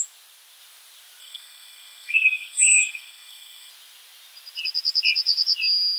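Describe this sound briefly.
Several birds singing and chirping.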